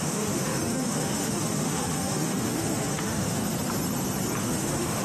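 Steady background ambience of a public place: an even hiss and low hum, with a few faint clicks.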